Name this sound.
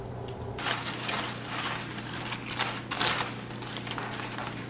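aluminium foil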